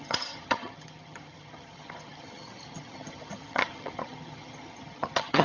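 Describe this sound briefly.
Hand work on pine pieces: scattered light taps and clicks of marking tools and wood being handled.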